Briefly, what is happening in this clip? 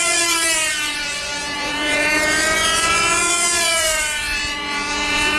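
Control-line model airplane engine running at full power as the tethered plane circles the pilot.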